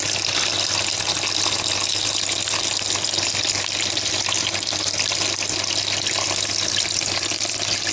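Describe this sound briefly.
A small vivarium waterfall trickling and splashing steadily.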